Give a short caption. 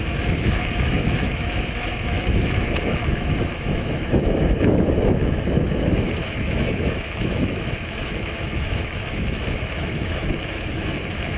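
Wind rushing over the microphone and tyre rumble on asphalt from a bicycle riding along a road. The noise is steady.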